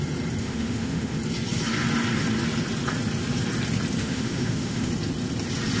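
Marinated shrimp sizzling in hot olive oil in a stovetop pan, a steady frying hiss that gets a little louder about one and a half seconds in.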